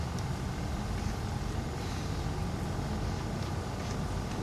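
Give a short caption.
A steady low mechanical rumble, like a running engine, with a faint steady hum and a few faint clicks over it.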